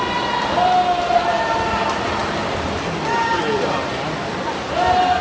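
Spectators cheering on swimmers in a race: several long, high-pitched shouts of encouragement over a steady noisy hubbub of crowd and splashing water.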